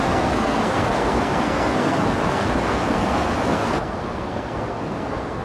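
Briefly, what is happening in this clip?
Running water in a stream flowing over stones.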